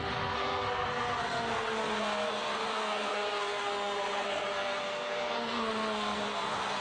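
Several two-stroke racing go-kart engines running together as a pack, their pitches sliding down and climbing again as they go through the corners.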